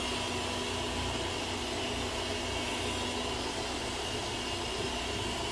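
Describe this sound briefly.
Fuzoto robot vacuum cleaner running, a steady whirring with a few constant tones.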